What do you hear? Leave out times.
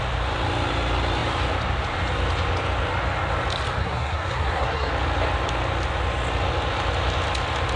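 Rottne Rapid two-grip forestry harvester's diesel engine running steadily as its crane and head handle a felled tree.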